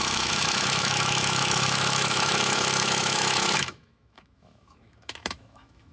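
Corded electric impact wrench running for about four seconds, hammering a lug nut down over a stud-installer tool to pull a new wheel stud into the hub, then stopping abruptly. A brief knock follows about a second and a half later.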